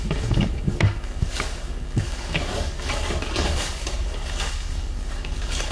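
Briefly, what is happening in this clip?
Cling film rustling and crinkling as a log of vegan salami is wrapped and pressed tight on a plastic cutting board, with irregular handling knocks.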